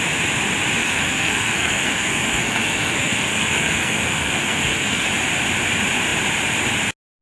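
Steady rush of a creek waterfall spilling into a pool. It breaks off for a split second near the end, then a similar rush of water resumes.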